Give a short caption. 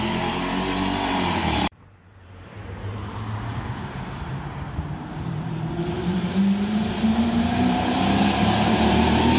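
Mercedes-Benz ML55 AMG's 5.4-litre V8 revving repeatedly through its new exhaust, the pitch sweeping up and falling back with each blip.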